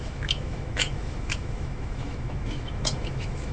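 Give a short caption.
A person chewing a mouthful of bread close to the microphone: irregular short mouth clicks and smacks, about half a dozen, over a low steady hum.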